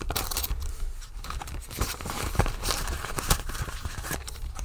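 Rustling and crinkling of clear plastic zip pouches in a ring binder, with paper banknotes being handled and scattered light clicks and taps.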